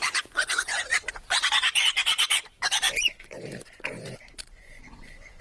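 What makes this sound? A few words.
pig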